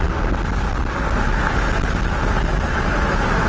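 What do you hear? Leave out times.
Steady road and engine noise of a moving car, with a strong low rumble.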